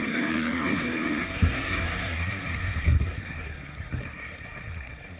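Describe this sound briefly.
Suzuki 450 motocross bike's single-cylinder four-stroke engine heard on board, its note climbing and falling again and again as the rider opens and closes the throttle around the track.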